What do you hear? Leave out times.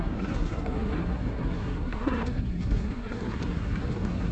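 Wind rushing over the microphone of a camera on a mountain bike being ridden, with steady low rumble from the bike rolling over the ground.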